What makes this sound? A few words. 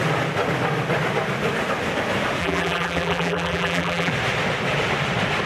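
steam train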